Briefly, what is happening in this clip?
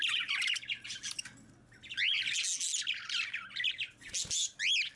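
Budgerigars chattering and warbling, a near-continuous stream of fast, high chirps and squawks that breaks off only briefly a few times.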